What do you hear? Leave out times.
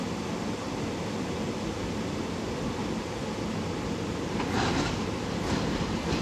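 Electric metro trains at a platform.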